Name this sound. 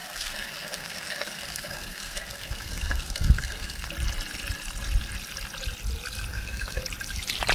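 hose water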